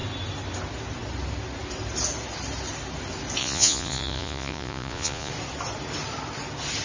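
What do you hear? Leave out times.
Moong dal simmering in a pan, with scattered soft pops of bursting bubbles over a steady low hum.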